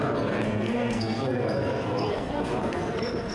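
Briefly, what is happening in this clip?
A basketball bouncing on a hardwood gym floor as a player dribbles, a few separate bounces, over the chatter and calls of spectators and players.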